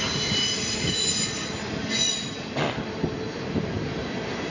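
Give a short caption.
Freight train cars rolling past: a steady rumble with occasional sharp clicks from the wheels on the rails.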